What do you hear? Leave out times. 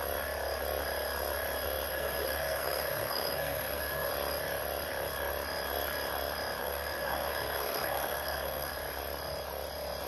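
WORX Hydroshot battery-powered portable sprayer running steadily, its pump motor giving an even whine while it mists cleaning solution onto the carpet.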